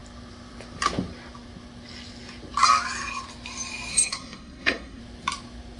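Mostly quiet, with a few light clicks and taps of a metal drinking straw against an aluminium soda can, and a brief sip through the straw about two and a half seconds in.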